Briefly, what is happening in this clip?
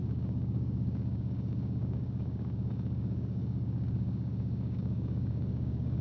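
Touring motorcycle engine running steadily at a constant cruising speed, heard from the rider's seat, with wind and road noise.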